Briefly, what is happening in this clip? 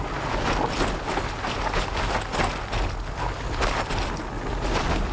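Wind buffeting the microphone and a steady run of rattles and knocks as a loaded Muru Tanami titanium fat bike rolls fast down rough singletrack.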